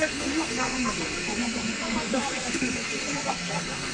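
A steady hiss with the faint chatter of several distant voices.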